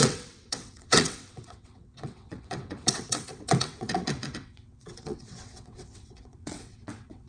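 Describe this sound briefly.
Cordless ratchet driving a 10 mm nut back onto its stud with a deep socket.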